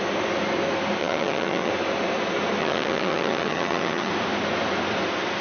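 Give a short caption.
Steady jet-turbine noise.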